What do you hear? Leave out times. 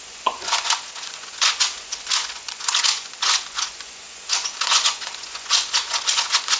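A 3x3 Rubik's cube being turned fast during a speedsolve: a dense, irregular run of sharp plastic clicks and clacks from the layers snapping around. It is preceded by three short high beeps.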